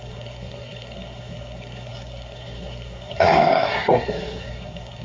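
After a gulp of coffee, a man lets out one loud, short, throaty sound from the mouth about three seconds in, then a sharp click half a second later. A steady low hum runs underneath.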